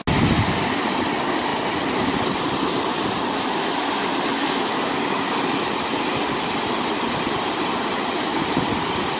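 Steady rush of a shallow creek running over a stony bed, starting abruptly after a short break just after the start.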